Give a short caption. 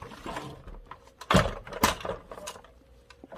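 Hard plastic toy parts clicking and clattering as a large Power Rangers Shogun Ultrazord toy is handled and adjusted.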